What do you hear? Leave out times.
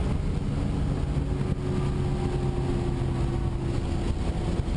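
Audi B5 S4's twin-turbo V6 heard from inside the cabin while lapping a race track, the engine note repeatedly rising under acceleration and falling as the car slows, over steady road and tyre noise.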